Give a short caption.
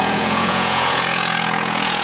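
CFMoto 500A 4x4 ATV's single-cylinder engine revving up and down as the quad is driven in circles through deep snow.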